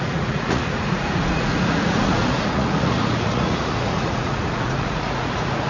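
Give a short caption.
City road traffic going by: a steady mix of engine rumble and tyre noise from passing cars and heavier vehicles.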